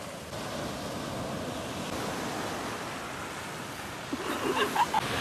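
Ocean surf washing in along the shore, a steady rushing noise; a brief voice comes in near the end.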